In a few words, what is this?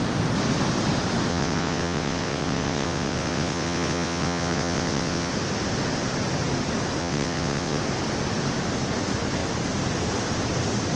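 river rapids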